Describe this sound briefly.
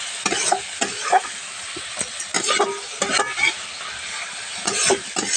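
Onions and masala sizzling in oil in a metal kadhai while a metal spatula stirs them, scraping and knocking against the pan at irregular intervals: the spice mix frying with the onions.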